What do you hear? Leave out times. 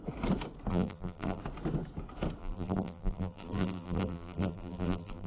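Electric e-bike motor whining under a rush of wind and tyre noise.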